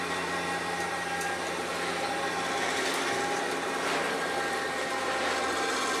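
A 1,500-lb mains-powered electric winch running steadily with a humming motor as it hauls a wooden platform on casters along its rails by cable.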